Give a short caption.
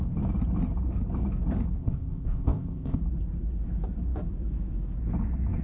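Busy downtown street noise: a steady low rumble of traffic.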